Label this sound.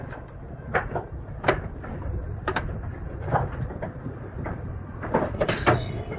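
steel tubing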